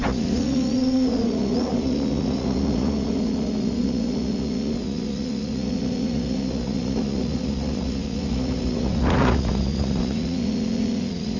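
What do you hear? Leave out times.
Quadcopter's electric motors and propellers whining steadily, picked up by the camera on board.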